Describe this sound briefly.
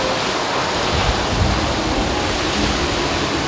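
Rushing water and spray from a rigid inflatable dive boat's hull running fast past close by, a steady hiss of wash with its outboard motor low underneath and wind on the microphone.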